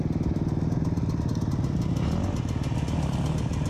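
Single-cylinder two-stroke engine of a KTM 125 SX dirt bike running steadily as it is ridden, its sound getting a little brighter about two seconds in.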